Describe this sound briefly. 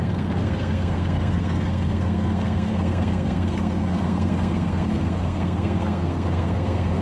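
Kubota DC-105X rice combine harvester running steadily under load as it cuts rice.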